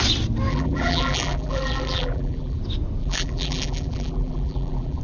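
Bypass pruning shears snip through a rose cane with one sharp click about three and a half seconds in, amid rustling of leaves and stems at the start. Two short pitched calls sound between one and two seconds in.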